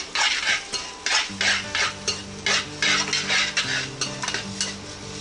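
Steel spoon scraping and stirring eggs as they scramble in a steel kadhai: a run of metal-on-metal scrapes, about two a second.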